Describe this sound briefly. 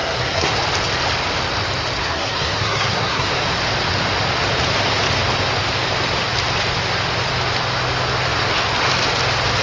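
Calm sea washing gently against shoreline rocks in a steady, even wash of water sound, under a constant low hum.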